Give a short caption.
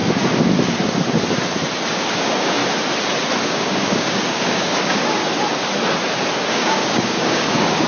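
Super Typhoon Haiyan's (Yolanda's) wind and driving rain at landfall.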